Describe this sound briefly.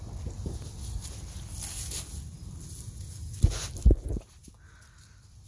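Dry pine straw rustling and crackling under a Labrador puppy's paws as it trots across it.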